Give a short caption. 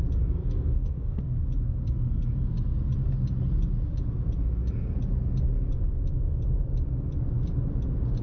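Driving noise of a 2018 Honda CR-V Turbo heard inside the cabin: a steady low rumble of engine and tyres on the road.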